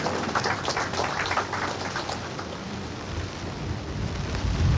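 Rain pattering steadily, with scattered sharp ticks in the first couple of seconds and a few low thumps near the end.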